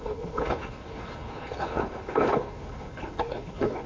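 Short clicks and clinks of a hand tool working on metal, loudest about two and a half seconds in, as the two bolts holding the lower timing belt cover are undone.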